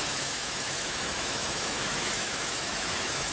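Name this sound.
hiss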